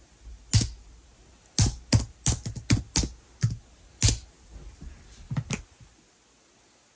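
Keyboard typing: about ten irregularly spaced keystrokes that stop about six seconds in.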